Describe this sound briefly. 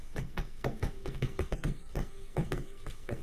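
Fingers tapping on the page of a spiral-bound sketchbook.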